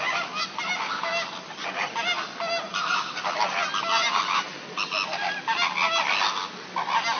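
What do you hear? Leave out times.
A large flock of flamingos calling.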